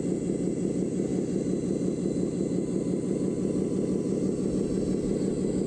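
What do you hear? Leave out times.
Engine sound of a radio-controlled model Scania dump truck driving slowly under load: a steady, rapid, even chugging.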